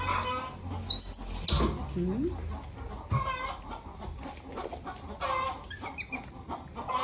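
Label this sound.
animal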